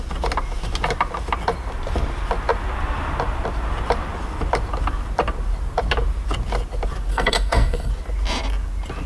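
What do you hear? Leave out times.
Scattered small clicks and rattles of hands fitting a plastic gauge pod and its cables onto a car's steering column.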